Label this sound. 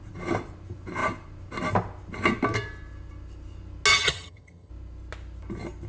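jar lid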